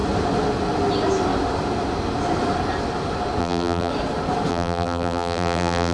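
Hanshin Railway electric train running steadily, a continuous rumble with a faint steady hum above it.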